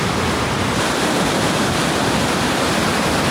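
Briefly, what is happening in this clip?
Niagara River rapids above the falls: white water rushing very fast, a steady dense rush of noise.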